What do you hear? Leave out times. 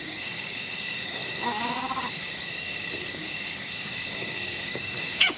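A steady chorus of night insects trilling in several high tones.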